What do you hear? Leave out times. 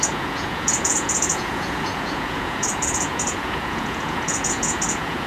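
A cricket chirping.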